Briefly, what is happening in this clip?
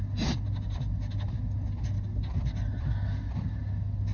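Black marker pen writing Chinese characters on a sheet of paper, with soft strokes over a steady low hum. Four sharp ticks stand out, spread across the stretch.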